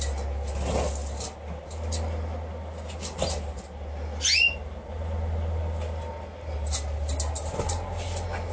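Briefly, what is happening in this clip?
Domestic canaries moving about in wire breeding cages: light taps, rustles and wing flutters as they hop between perches and bars.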